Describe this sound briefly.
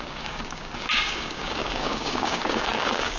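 Mountain bike tyres rolling over a rocky dirt trail, with a crackle of grit and leaf litter.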